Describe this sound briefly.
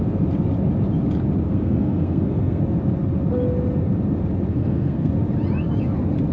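Airbus A321neo engines at takeoff power heard from inside the cabin through the takeoff roll and liftoff.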